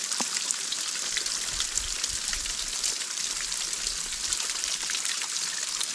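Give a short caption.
Small mountain waterfall with little water flowing, trickling and splashing over iced rock: a steady hiss of falling water with fine drips.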